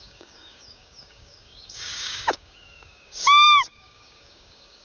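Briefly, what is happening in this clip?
Roe deer call blown to imitate a doe's squeak and lure a roe buck.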